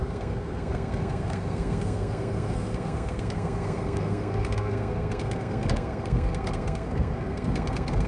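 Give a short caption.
Car cabin noise while driving at highway speed: a steady rumble of engine and tyres, with a few brief bumps from the road.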